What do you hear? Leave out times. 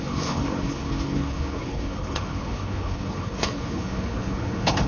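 Metal tongs and a spatula clinking and scraping against a wide steel karahi as chicken gravy bubbles in it over the burner, over a steady low rumble.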